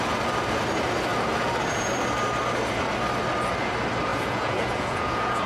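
Heavy fire trucks idling in steady street noise, with a short warning beep repeating about once a second.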